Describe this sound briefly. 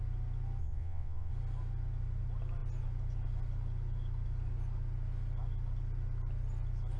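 A steady low hum runs throughout, with faint, indistinct speech beneath it.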